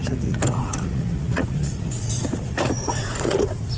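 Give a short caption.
Plastic clicks and knocks as a car's centre console trim panel is handled and pressed into place around the handbrake, over a steady low hum.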